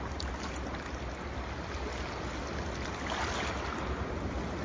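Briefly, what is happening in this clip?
Steady low hiss and hum of background room noise.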